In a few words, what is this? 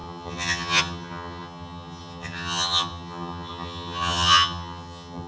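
baking tray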